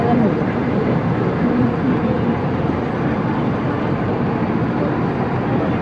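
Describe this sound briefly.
Steady city-street ambience: traffic noise from the vehicles in the street, mixed with the indistinct voices of people walking by.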